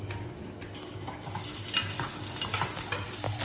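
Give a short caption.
Garlic cloves sizzling in hot oil in a non-stick frying pan while chopsticks stir them, clicking and scraping against the pan.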